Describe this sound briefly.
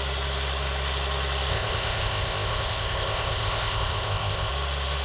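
Truck-mounted borewell drilling rig running.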